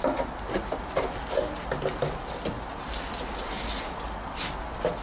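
Irregular small knocks, clicks and scrapes of a used oil filter being wiggled and bumped against the exhaust pipe and engine parts as it is worked out through a tight gap under the car.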